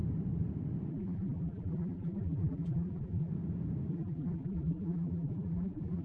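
Steady cabin noise inside a Boeing 787-8 airliner in cruise: an even, low rumble of airflow and engines.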